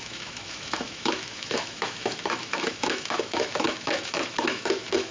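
Fried rice frying in a cast-iron skillet with a low hiss, over irregular sharp scrapes and taps of a utensil, several a second, as scrambled egg is added and stirred in.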